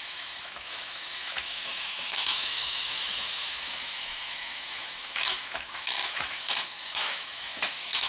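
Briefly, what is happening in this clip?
A compact steam floor mop hissing steadily as it is pushed over a wooden floor.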